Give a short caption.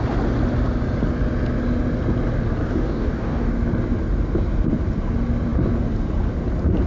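Wind rumbling on the microphone by the sea.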